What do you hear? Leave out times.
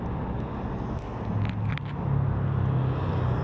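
Road traffic.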